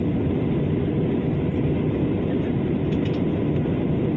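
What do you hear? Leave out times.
Steady, unbroken cabin drone of a jet airliner in flight, heard from a seat over the wing, with a faint steady whine above the low rumble.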